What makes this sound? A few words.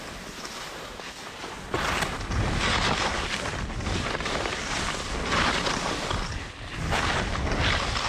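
skis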